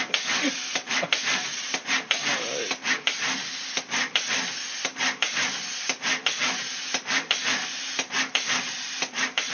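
Surface-mount pick-and-place machine running: a loud steady hiss that cuts off briefly about once a second, over a faint low hum.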